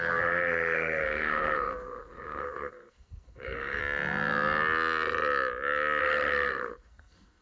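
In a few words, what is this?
buffalo calf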